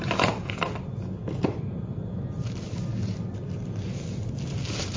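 Plastic bag and packaging crinkling and rustling as they are handled, with a few sharp crackles in the first two seconds and more rustling near the end, over a steady low hum.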